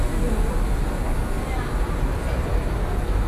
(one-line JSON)
{"title": "Nanjing Fuxing Station, Taipei City - Walking into the MRT station", "date": "2014-05-02 12:35:00", "description": "Walking on the road, Traffic Sound, Walking into the MRT station", "latitude": "25.05", "longitude": "121.54", "altitude": "24", "timezone": "Asia/Taipei"}